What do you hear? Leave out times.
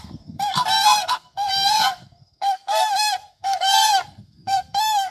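Koonj cranes calling.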